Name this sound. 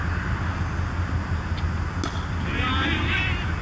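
cricket bat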